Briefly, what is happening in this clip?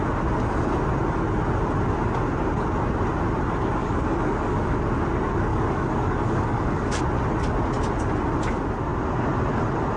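Steady cabin noise of an Airbus A330-900neo in flight, the even drone of engines and rushing air.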